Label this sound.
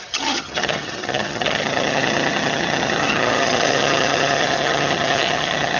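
tractor engine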